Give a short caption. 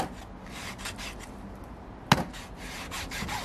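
Kitchen utensils knocking and scraping while cooked lamb is handled: about six sharp knocks at irregular intervals, with scraping between them.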